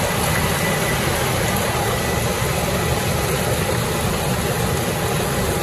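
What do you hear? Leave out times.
Industrial meat washing machine running: water churned by air bubbles and spray in the wash tank, with its pumps and conveyor making a steady mechanical noise.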